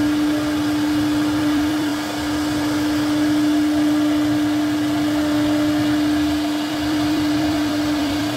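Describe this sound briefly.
CNC router spindle running at a constant speed, a steady unwavering whine over a hiss, as its bit carves a relief pattern into a wooden panel.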